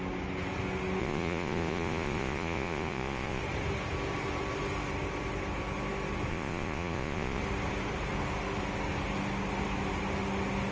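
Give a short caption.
Seibu 2000-series electric train running, heard inside the passenger car: hum tones from its field-chopper-controlled traction motors that slowly shift in pitch, over wheel-and-rail rumble.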